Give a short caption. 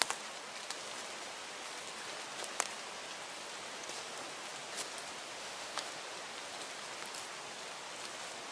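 Steady rain falling on forest foliage, an even hiss with scattered sharp ticks.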